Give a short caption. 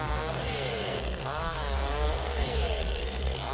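Huter BS-62 two-stroke petrol chainsaw cutting through a fallen log, its engine pitch rising and falling repeatedly as the chain bites into the wood.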